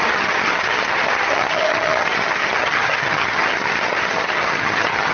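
Audience applauding steadily at the end of a sung performance.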